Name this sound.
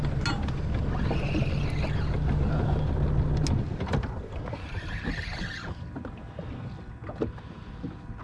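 boat engine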